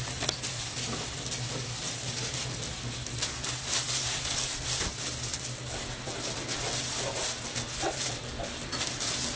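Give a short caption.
Food-stall ambience: a steady low hum with scattered crinkles and clicks from plastic-gloved hands handling fried bread rolls, shredded cabbage and trays.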